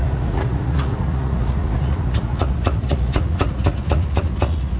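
Steel meat cleaver chopping roast meat on a thick round wooden chopping block: a few scattered chops, then from about two seconds in a fast run of about five or six chops a second until near the end. A steady low rumble runs underneath.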